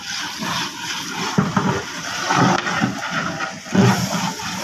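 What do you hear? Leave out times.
Liquid sloshing in a large aluminium cooking pot (degh) as a long ladle stirs the chopped vegetables, in irregular swishes over a steady rushing noise.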